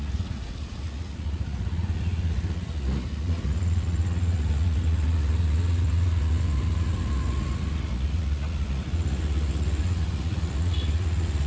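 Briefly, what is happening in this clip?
Auto-rickshaw's small engine running as it drives through traffic, heard from inside the open cabin, its level dipping and rising several times.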